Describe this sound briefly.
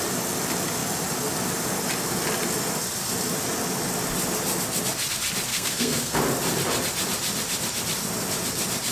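Tap water pouring steadily into a stainless steel sink while abalone are scrubbed under the stream with a plastic brush, the bristles rubbing against the shells in a few rougher stretches.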